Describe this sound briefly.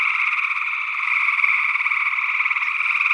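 A dense chorus of gray treefrogs trilling, many calls overlapping into a continuous, unbroken wall of sound.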